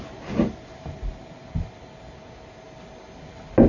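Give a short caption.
A rag rubbing wood oil into an old wooden tabletop, with scattered short knocks on the wood.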